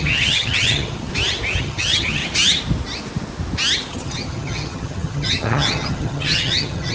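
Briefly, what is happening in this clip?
Azure-winged magpies calling faintly.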